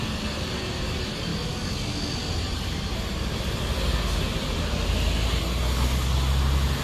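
Street traffic: cars passing on the road with a steady hiss of tyres and engines. A vehicle's low engine rumble grows louder from about halfway through and eases off near the end.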